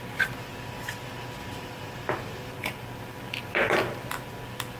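Handling sounds of a DJI Osmo Pocket gimbal camera being slid out of its plastic protective case: scattered light clicks and rubbing, with a louder pair of clicks about a second before the end.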